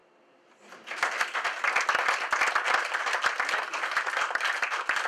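Audience applauding at the end of a fiddle tune, a dense patter of many hands clapping that starts about a second in after a brief quiet.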